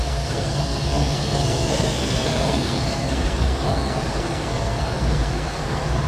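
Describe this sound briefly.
Analogue model trains running on the layout's track.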